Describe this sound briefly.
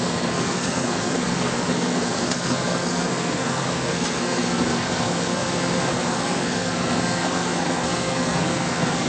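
Somero S-840 ride-on laser screed's engine running steadily as the machine screeds wet concrete: an even engine hum under a dense hiss.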